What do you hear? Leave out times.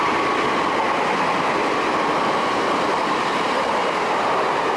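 Odakyu electric trains running past on the line, with steady running noise and wheels clattering over the rail joints.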